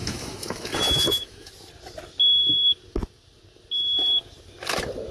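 Car's dashboard warning chime beeping with the doors open: a high steady tone about half a second long, repeating about every second and a half. A sharp click comes about two and a half seconds in, with some rustling around it.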